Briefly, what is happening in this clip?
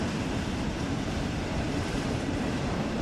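Freight train's loaded container well cars rolling past: a steady rumble of steel wheels on the rails.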